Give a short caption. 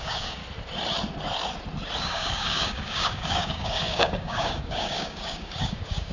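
Arrma Typhon 6S RC buggy's brushless electric motor whining in short bursts of throttle as it runs over grass, with a few sharp clicks and a low rumble underneath.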